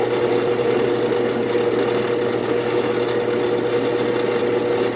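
Metal lathe running steadily with a hum while its tool turns down a spinning brass rod, taking it a few thou under the major diameter before threading with a die. The sound gets louder and brighter near the end.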